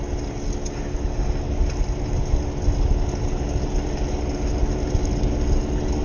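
Wind buffeting the microphone of a handlebar-mounted camera on a moving bicycle, over the rumble of its tyres rolling on asphalt. A steady droning hum runs underneath and grows a little louder near the end.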